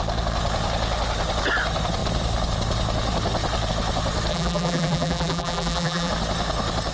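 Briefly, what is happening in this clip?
Two-blade military utility helicopter's rotor and turbine running steadily in flight.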